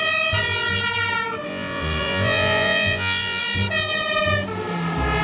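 German fire engines' two-tone sirens (Martinshorn), alternating between a high and a low note. About five seconds in, a second siren overlaps out of step, over a low steady tone.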